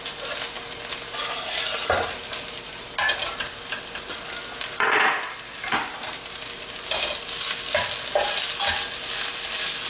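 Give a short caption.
Fried rice sizzling in a non-stick sauté pan over a gas flame.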